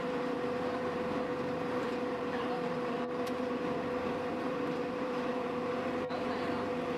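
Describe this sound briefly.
A true stone paint mixer running steadily, its motor and drive giving a constant hum with a strong steady tone over the churning noise.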